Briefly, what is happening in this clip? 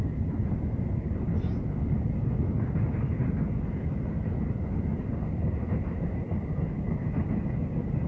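Coaches of a long intercity passenger train rolling past on the rails.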